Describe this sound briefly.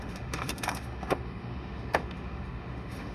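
A Stalogy B6 notebook being handled and straightened on a paper-covered table.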